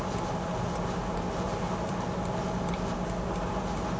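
Steady background hum and hiss of room noise, a constant low drone that does not change.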